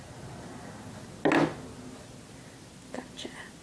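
A person's breath and voice: a short, loud, breathy huff about one and a half seconds in, then two soft murmurs near the end.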